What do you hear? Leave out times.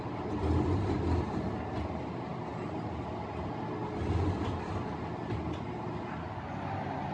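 Vertical slotting machine cutting the tooth gaps of a large steel spur gear.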